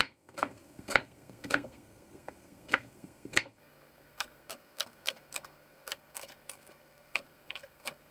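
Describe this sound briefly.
Chef's knife chopping on a wooden cutting board.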